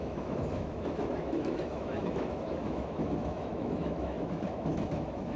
Sound effects > Other mechanisms, engines, machines
inside a train
people, railway, train